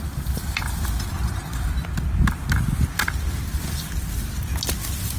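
A few sharp wooden clicks and knocks as thin sticks are handled and cut with a knife, the loudest about three seconds in, over a low rumble.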